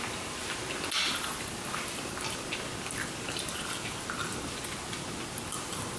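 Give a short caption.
Close-up eating sounds: scattered sharp clicks and taps against a ceramic plate as fried wings and shrimp are picked up and eaten.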